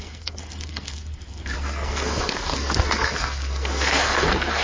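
A hooked smallmouth bass being brought alongside a boat and netted: rustling and splashing that build from about two seconds in, with a few sharp clicks, over a steady low hum.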